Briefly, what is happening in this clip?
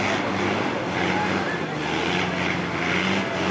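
Diesel lorry engine running hard under load. After a sudden cut, a Nissan truck's engine revs up and down as it strains to drive out of loose dirt, with people's voices around it.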